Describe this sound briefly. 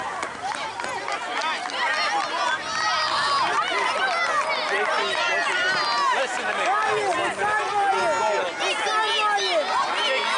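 Many overlapping voices talking and calling at once, a steady chatter with no single clear speaker.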